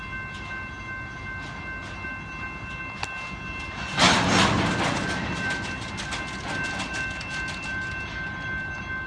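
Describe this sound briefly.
Intermodal freight cars carrying truck trailers rolling past on steel wheels, a steady rumble of wheels on rail.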